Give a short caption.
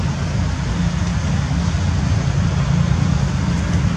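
Steady outdoor background noise: a low rumble under a constant hiss.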